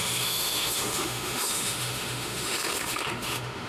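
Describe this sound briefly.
A man breathing hard in and out through his mouth, a run of several hissing breaths with short gaps, as he tries to cool a mouth burning from habanero pepper.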